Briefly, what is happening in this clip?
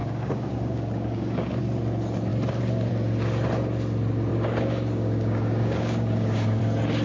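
Motorboat engines running at speed, a steady drone with water rushing beneath.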